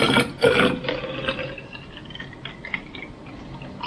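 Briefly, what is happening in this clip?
A plastic bottle handled with a couple of sharp knocks.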